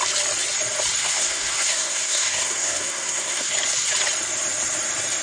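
Kitchen tap running steadily into a stainless steel pot of water in a sink; the tap is shut off near the end and the water noise stops suddenly.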